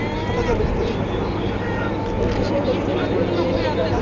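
Scattered voices of people talking over a steady low outdoor rumble.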